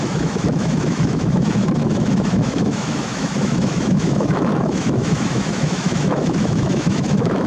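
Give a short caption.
Strong wind buffeting the microphone in a steady, gusting rumble, over the wash of a choppy, whitecapped sea.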